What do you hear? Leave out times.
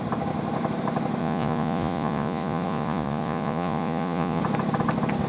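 Motorcycle engine idling steadily, with scattered light clicks over it.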